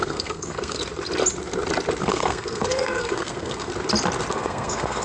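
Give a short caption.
Footsteps on a paved pavement: light, irregular taps of shoes while walking, with small rustles in between.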